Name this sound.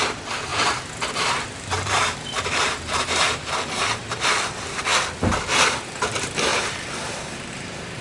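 footsteps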